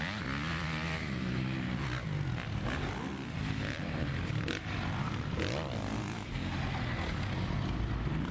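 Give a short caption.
Motocross dirt bike engines revving, the pitch climbing and dropping again and again as the bikes accelerate, shift and ease off around the track.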